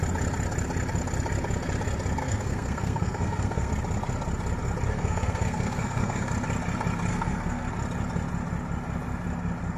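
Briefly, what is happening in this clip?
D12E diesel locomotive's engine running steadily as the locomotive pulls into a tunnel, its sound slowly fading.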